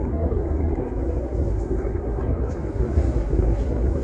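Steady low rumble of distant motorway traffic, with no single vehicle standing out.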